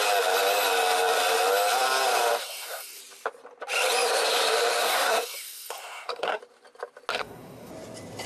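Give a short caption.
Electric drill in a portable drill guide boring large holes through a wooden board; the motor's whine wavers in pitch as the bit loads up in the wood. It runs in three bursts with short breaks, the last one short.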